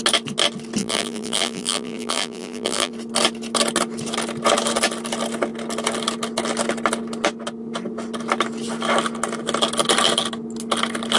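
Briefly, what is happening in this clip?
Plastic lipstick tubes and lip pencils clicking and clattering against each other and against a clear acrylic organizer as they are packed in by hand. There are many quick taps throughout.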